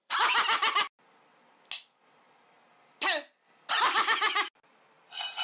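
A man imitating object sounds with his voice: two bursts of rapid, pulsing sound about a second long, with a short falling cry between them. A brief ringing clink comes near the end.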